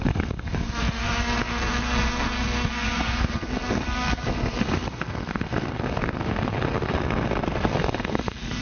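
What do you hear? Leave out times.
Wind rushing over the microphone of a drone in flight, with a steady low hum under it.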